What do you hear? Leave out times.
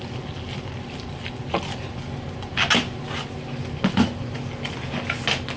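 Dog licking, mouthing and chewing at a whole raw trout: quiet wet smacking and small clicks.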